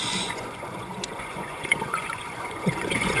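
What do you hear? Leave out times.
Scuba diver breathing through an open-circuit regulator underwater.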